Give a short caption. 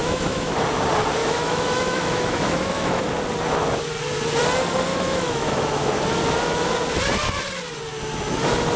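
FPV mini quadcopter's electric motors and propellers whining, heard from its onboard camera, the pitch wavering up and down with the throttle over a rush of air.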